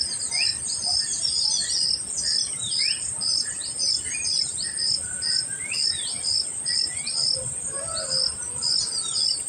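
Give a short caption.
Outdoor insect chorus.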